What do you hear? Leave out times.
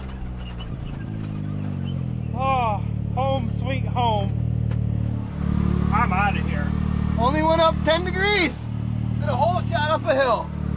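Can-Am Maverick X3 turbo side-by-side driven hard.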